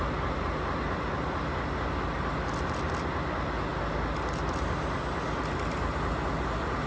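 JNR DD51 diesel-hydraulic locomotive's engines running steadily, a constant low rumble with no change in pitch.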